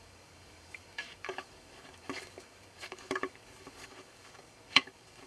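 Plastic NECA Burning Godzilla action figure being handled and set on a wooden tabletop: scattered light clicks and knocks, with one sharper knock about four and a half seconds in.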